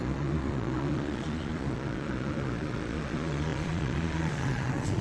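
Automatic car wash heard from inside the car: a large rotating brush sweeping the windshield and body, with rushing water spray and a steady low machine hum underneath. A few faint sharp ticks come near the end.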